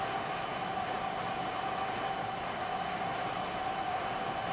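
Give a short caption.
Heidelberg GTO 52 sheet-fed offset printing press running at a steady pace: an even mechanical noise with a steady whine on top that does not change.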